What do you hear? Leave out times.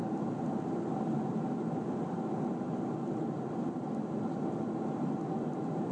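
Steady cabin noise of a Boeing 737-600 in cruise, heard from inside the cabin over the wing: the even drone of its CFM56 turbofan engines and the rush of air past the fuselage, with a faint steady hum running through it.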